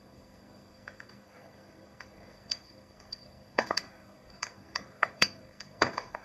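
Hands handling a gypsum plaster Buddha casting: light scattered clicks and taps of fingers and plaster, becoming more frequent and sharper about three and a half seconds in, with a second cluster near the end.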